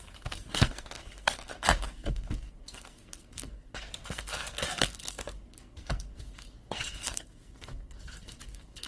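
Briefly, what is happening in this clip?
Foil wrappers of baseball card packs being torn open and crinkled, with rustling and clicks as a cardboard hobby box is opened and packs and cards are handled.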